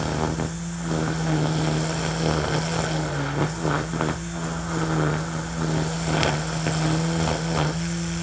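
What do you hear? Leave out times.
Ryobi 40V battery string trimmer running steadily, its spinning line cutting through tall centipede grass: a constant hum with irregular crackling ticks as the grass is hit.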